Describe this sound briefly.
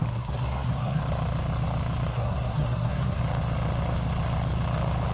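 North American Harvard's nine-cylinder Pratt & Whitney R-1340 Wasp radial engine running at taxi power with the propeller turning.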